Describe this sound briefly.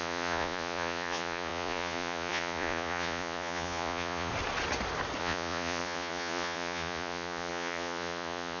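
Mountain bike ridden fast over a dirt and stony singletrack: steady rushing noise of tyres and air, with frequent sharp clicks and rattles from the bike jolting over stones and ruts.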